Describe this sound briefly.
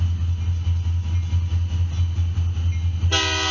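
Norfolk Southern diesel freight locomotives running past with a steady low engine throb. The lead unit sounds its air horn in the long-long-short-long grade-crossing pattern.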